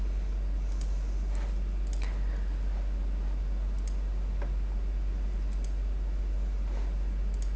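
A few separate clicks from a computer mouse and keyboard, spaced a second or so apart, over a steady low hum.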